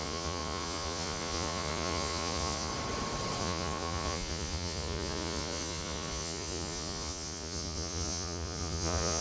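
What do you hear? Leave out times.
Small turbine helicopter running on the pad.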